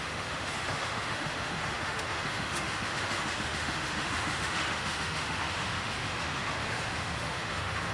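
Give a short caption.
Double-stack intermodal freight train's well cars rolling past, a steady, loud noise of steel wheels running on the rails.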